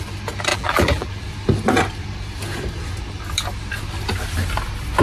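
Hands handling an open rack server's metal chassis and parts: a few scattered clicks and light knocks, the sharpest about half a second in, then a louder rustling scrape near the end.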